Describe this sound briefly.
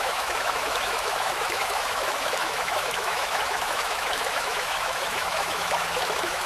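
Shallow creek water running and trickling over rocks and stones, a steady even rush with no breaks.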